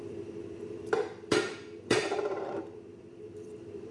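A metal utensil knocked against a cooking pot: three sharp clanks in quick succession starting about a second in, the last one ringing briefly, over a steady low hum.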